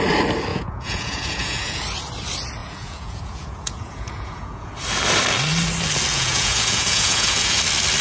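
Small P1 youth ground fireworks burning on asphalt with a coloured flame, hissing and fizzing, with a sharp click at the start. A short, louder rushing swell comes about five and a half seconds in.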